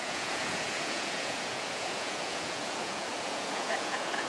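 Ocean surf breaking and washing up a sandy beach, a steady rush of water noise. Faint voices come in near the end.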